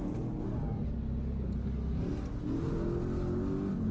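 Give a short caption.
1998 Chevrolet Camaro SS's 5.7-litre LS1 V8 heard from inside the cabin, driven hard through an autocross course. The revs climb and drop back several times as the driver accelerates out of corners and lifts for the next.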